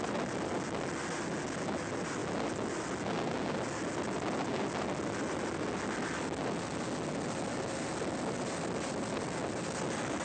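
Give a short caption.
Motorboat running at speed across open water: a steady mix of engine noise, rushing water and wind buffeting the microphone.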